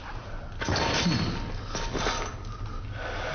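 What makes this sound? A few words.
broken glass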